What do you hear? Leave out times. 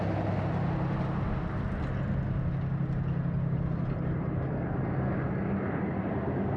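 Boeing 787 jet airliner on final approach with its landing gear down, the whine and rumble of its twin turbofans growing louder as it comes in low.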